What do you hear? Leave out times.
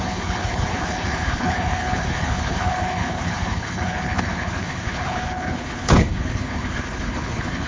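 The van's Triton V8 engine idling steadily.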